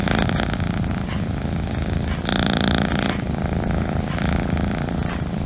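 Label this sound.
cat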